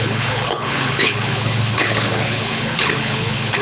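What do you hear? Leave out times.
Vegetables stir-frying in a steel wok over a wood-fired rocket stove: steady sizzling.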